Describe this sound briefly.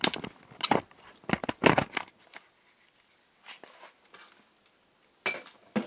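Handling noise: a string of irregular clicks, knocks and rustles with light clinks.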